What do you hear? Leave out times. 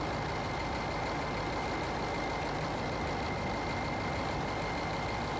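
Kirovets K-700A tractor's YaMZ-238NB V8 diesel engine running steadily, with a steady high whine over the engine noise.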